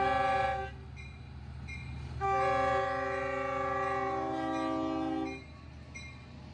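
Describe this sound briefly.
Long Island Rail Road diesel locomotive horn sounding four blasts.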